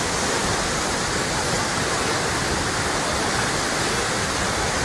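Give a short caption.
Muddy flash floodwater carrying debris, rushing past in a loud, steady torrent.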